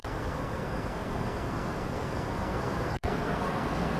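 Steady low rumble and hiss of background noise. It drops out for an instant twice, about a quarter second in and about three seconds in.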